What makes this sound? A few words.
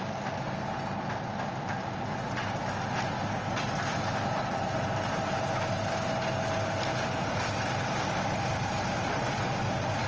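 diesel locomotive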